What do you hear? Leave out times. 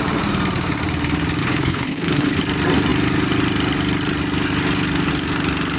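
Diesel engine of an F15 pick-and-carry crane running steadily while the crane holds an 8-ton concrete chamber on its hook.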